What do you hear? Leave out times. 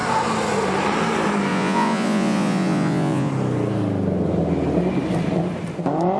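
Car engines running at a drag-strip start line, a blue Subaru Impreza among them.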